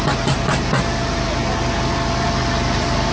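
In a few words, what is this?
knocking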